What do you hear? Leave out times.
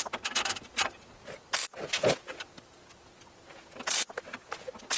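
MIG tack welding on a steel-and-rebar truss beam.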